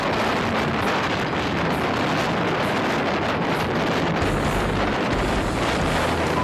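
Wind buffeting the microphone of a motorcycle riding at about 48 km/h, over the bike's engine and road noise. A short steady beep sounds near the end.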